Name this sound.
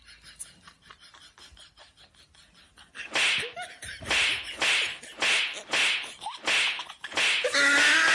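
slap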